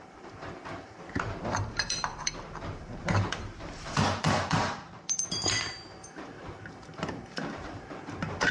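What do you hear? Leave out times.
Steel hub and ratchet parts clinking and knocking as they are worked off a go-kart's front axle stub by hand, a hand tool tapping among them.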